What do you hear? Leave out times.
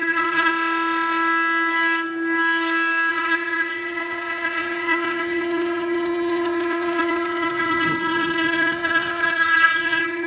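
Spindles of a multi-head 4-axis CNC wood router running at high speed while carving turned wooden balusters: a steady, high-pitched whine made of several tones, with cutting noise that swells and fades.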